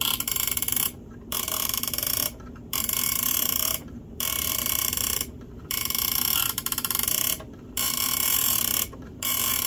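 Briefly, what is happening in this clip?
Time-set knob of a vintage Panasonic flip alarm clock being turned.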